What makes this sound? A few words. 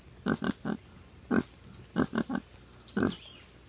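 pig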